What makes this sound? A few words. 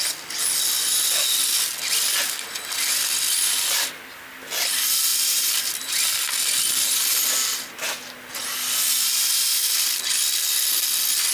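RC truck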